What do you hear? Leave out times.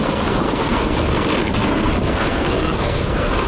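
Wind buffeting the microphone of a rider's camera while riding.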